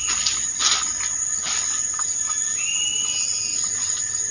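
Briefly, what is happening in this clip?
Steady high-pitched drone of forest insects.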